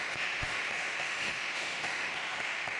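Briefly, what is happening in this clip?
Audience applauding.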